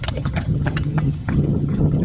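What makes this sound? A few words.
whistle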